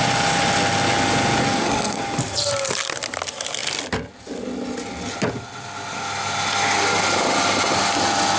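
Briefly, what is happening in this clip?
Electric cone log splitter running: the motor's steady whine under the crunching and splintering of wood as the threaded steel cone screws into a log.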